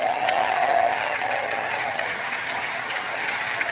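Congregation applauding, a steady crackling clapping that carries through, with a brief held note near the start.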